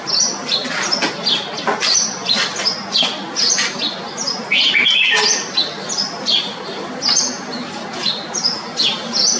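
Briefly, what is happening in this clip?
Red-whiskered bulbul calling.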